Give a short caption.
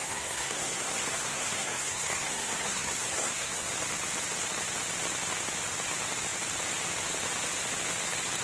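Steady rain falling on dense leaves, grass and standing water, an even hiss that holds without a break.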